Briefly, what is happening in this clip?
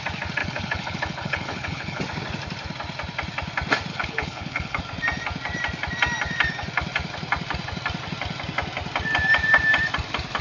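Kubota two-wheel walking tractor's single-cylinder diesel engine running steadily with a fast, even knocking chug while the tractor is steered through grass on cage wheels.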